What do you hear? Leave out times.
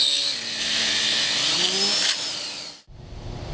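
AGP TC402 two-speed tile core drill running in first gear with a 40 mm core bit, dry drilling into wall tile.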